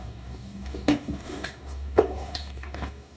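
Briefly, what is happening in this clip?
A few sharp knocks and clicks from a Nesquik tin being handled and set down on the table, with light clatter of tableware.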